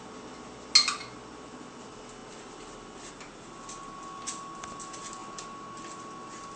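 Metal lid of a glass jar of Ragu pizza sauce being handled: one sharp click with a short ring about a second in, then a few faint ticks as the lid is worked by hand.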